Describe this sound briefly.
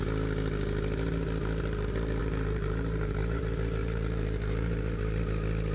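Kawasaki ZX-10R's 998 cc inline-four engine idling steadily.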